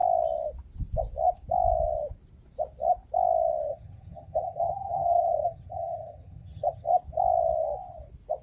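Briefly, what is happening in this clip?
Spotted dove (tekukur) cooing over and over in a steady run of short coos with barely a break between them.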